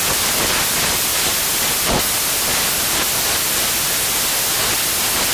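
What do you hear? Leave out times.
Loud steady hiss like static, with a few brief crackles.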